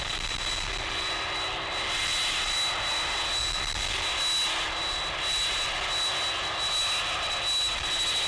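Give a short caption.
Boeing 767-300 jet engines running at taxi power close by, a steady whine over a low rumble.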